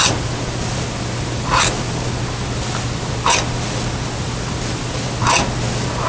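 Steel scriber point drawn across the end of a half-inch steel angle four times: short, light scratches about two seconds apart, marking a cutting line.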